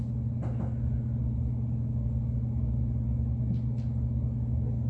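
Steady low hum with a few faint clicks: one about half a second in and two close together around four seconds in.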